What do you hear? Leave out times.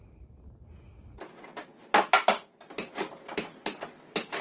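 Oak rounds being moved about in a pickup truck bed.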